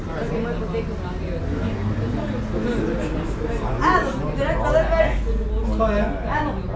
after hours on the bike, having a break at a pub in Tezno.